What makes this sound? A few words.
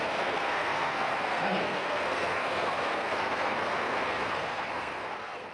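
audience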